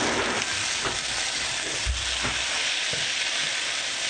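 Grated-potato omelette sizzling steadily in hot coconut oil in a frying pan, with a few soft spatula knocks against the pan as it is turned and a low thump about two seconds in.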